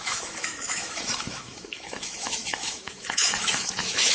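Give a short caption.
A dog chewing and smacking as food is pushed into its mouth, with a fork clicking against a plate.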